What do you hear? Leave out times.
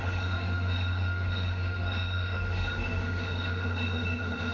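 VIA Rail F40PH-2 diesel passenger locomotive and its coaches passing close by at a level crossing, the engine giving a steady low hum.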